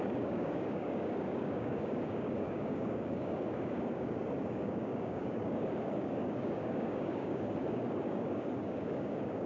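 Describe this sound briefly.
Steady rushing noise with no pitch to it, easing off slightly over time.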